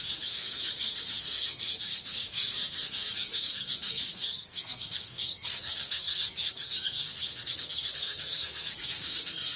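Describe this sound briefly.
Continuous dense twittering and rapid high chirps of small birds, a bird-call recording played from an MP3 player as a lure for bird trapping.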